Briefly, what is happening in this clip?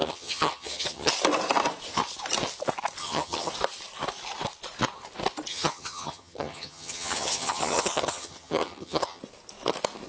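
Close-miked crunching of freezer frost being bitten and chewed: rapid, irregular, crisp crunches.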